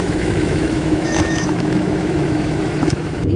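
Engine of a Hong Kong green minibus running close by as it pulls up to the stop, a steady low drone. Near the end this gives way to the engine and road rumble inside a moving bus.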